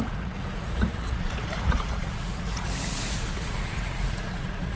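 Wind rumbling on the microphone, with a few small knocks about one and two seconds in and a brief hiss of a gust about three seconds in.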